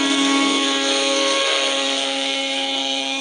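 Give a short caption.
Radio-controlled model helicopter in flight: its small engine and rotor give a high, steady whine.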